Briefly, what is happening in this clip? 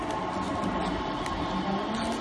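A sheet of paper being folded and creased by hand on a board: soft rustles and small scattered clicks over a steady background hiss.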